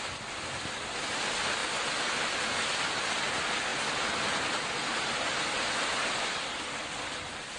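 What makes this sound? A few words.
rain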